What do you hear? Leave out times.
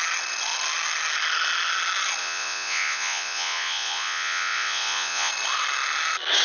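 A hissing, static-like drone given as the 'sound' of Saturn's moon Mimas.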